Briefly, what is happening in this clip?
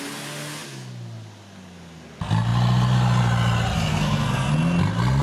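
Mitsubishi Pajero 4x4 engine revving up and down under load off-road, its pitch rising and falling repeatedly.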